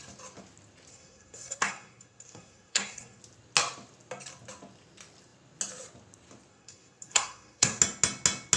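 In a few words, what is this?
ladle stirring pot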